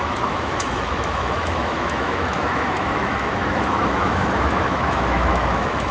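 Steady city street ambience: a continuous hum of distant traffic.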